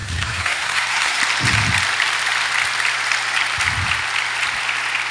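Audience applauding, a dense, steady clapping, with three low thumps under it.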